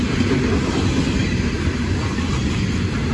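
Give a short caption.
Empty CSX rotary-end coal hopper cars rolling past, a steady rumble of wheels on rail with clickety-clack over the joints and a few brief high-pitched wheel squeals.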